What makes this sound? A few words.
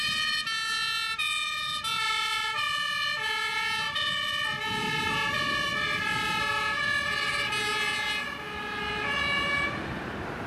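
siren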